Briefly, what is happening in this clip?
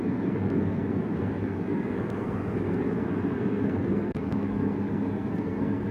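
Steady in-cabin road noise of a car cruising on a highway: a low, even rumble of tyres and engine drone.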